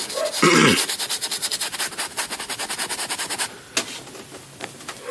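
Filbert brush scrubbing paint onto a canvas in quick, even strokes, stopping a little under four seconds in, followed by a single light click.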